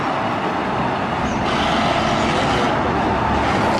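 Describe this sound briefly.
Road traffic passing on a city street.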